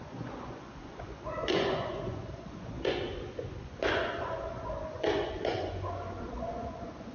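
Footsteps on a polished hard floor in an empty room: five sharp taps, unevenly spaced, each ringing briefly in the bare room.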